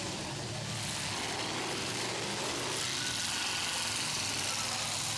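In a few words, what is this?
car engines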